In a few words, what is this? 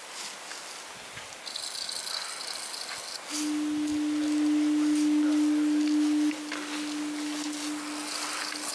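foghorn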